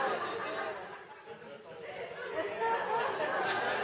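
Indistinct talking: a man's voice and chatter that the recogniser could not make out as words, echoing in a theatre hall.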